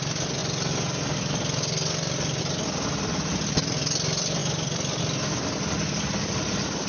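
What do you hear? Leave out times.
Outrigger boat's engine running steadily under way, a constant hum, with water rushing and splashing along the outrigger and a few brief sharp knocks.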